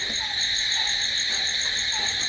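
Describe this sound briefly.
Night chorus of crickets: a continuous high trilling.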